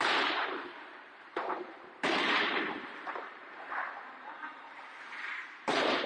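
Ice hockey stick and puck impacts: three loud, sharp cracks with a smaller knock between the first two, each ringing out in the echo of an indoor ice rink.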